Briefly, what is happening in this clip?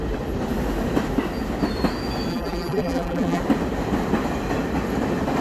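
New York City subway train running close alongside the platform.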